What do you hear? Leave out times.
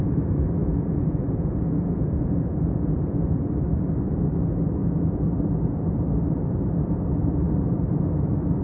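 Steady cabin noise of a jet airliner in flight: an even drone of engines and rushing air with a constant low hum.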